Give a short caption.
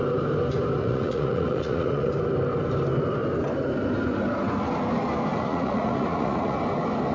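Gas wok burner running hard under a wok of hot oil, the oil sizzling steadily as vegetables and pork fry in it. Metal ladle and strainer make a few sharp clinks against the wok.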